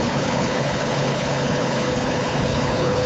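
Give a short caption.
Compact tractor driving a TFVJ forest mulcher with swinging forged-steel hammers: engine and spinning rotor running with a steady, many-toned whine.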